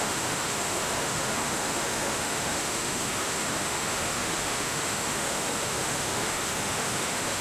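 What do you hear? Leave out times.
Twin turboprop engines of a Navy E-2 Hawkeye running on the deck with propellers turning: a steady, loud rush of noise with a high thin whine over it. The tone shifts a few times.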